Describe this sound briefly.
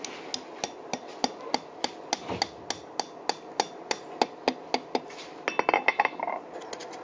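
Hammer blows ringing on hot steel against an anvil, forging the hook on the thin tail of a bottle opener held in tongs. The strikes come in quick irregular runs, with a steady hum underneath.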